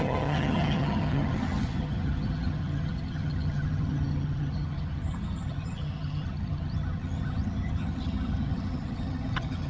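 Approaching diesel locomotive: a chorded horn blast trailing off about half a second in, then the engine's steady low rumble.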